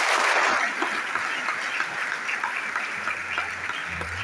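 Audience applause in a large hall, loudest at the start and thinning into scattered individual claps. A low steady hum comes in near the end.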